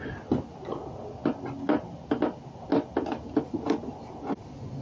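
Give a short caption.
Phillips screwdriver taking the screws out of a Honda Ruckus scooter's plastic front cowling.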